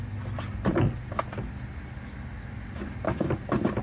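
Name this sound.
chicken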